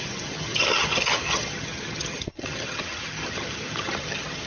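Steady hiss of light rain, with a short scrape and a sharp click about a second in and a brief dropout midway.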